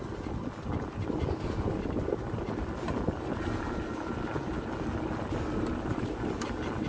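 Steady rumble of the dog-team rig rolling over a dirt trail behind running huskies, with wind buffeting the microphone.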